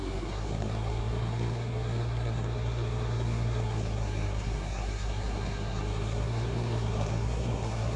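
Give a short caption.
Diesel tractor engine running steadily as it pulls a mounted disc plough through wet soil, with a strong low hum.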